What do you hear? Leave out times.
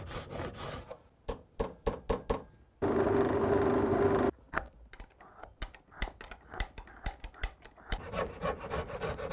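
A sequence of blacksmith's workshop sounds.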